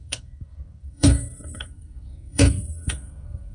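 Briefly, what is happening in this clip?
Hammer blows on glowing-hot steel held on an anvil.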